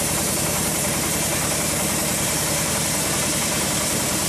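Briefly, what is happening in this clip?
Band sawmill running steadily, its vertical band blade sawing lengthwise through a teak log: a constant loud mechanical drone of the mill's drive with the blade cutting the wood.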